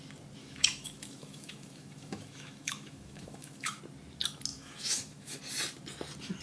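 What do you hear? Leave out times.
A person chewing rotisserie chicken.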